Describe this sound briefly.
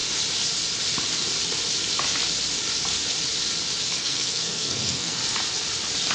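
Onions frying in hot oil in a pan, a steady sizzle, with a few faint clicks over it.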